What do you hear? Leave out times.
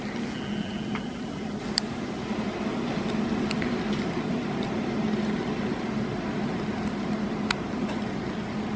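A steady low mechanical hum.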